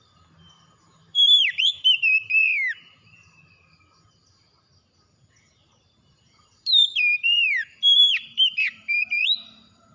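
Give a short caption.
Oriental magpie-robin (kacer) singing.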